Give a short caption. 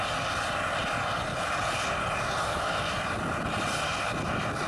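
Claas Lexion 530 combine harvester running under load while cutting and threshing wheat: a loud, steady machinery drone with a constant high whine running through it.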